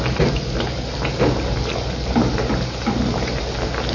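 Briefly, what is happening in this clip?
Sesame-coated anarsa deep-frying in hot oil in a kadhai: a faint steady sizzle with scattered small pops.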